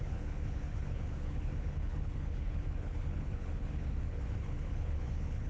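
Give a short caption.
A passenger boat's engines running steadily under way, a deep, even drone heard from inside the enclosed cabin.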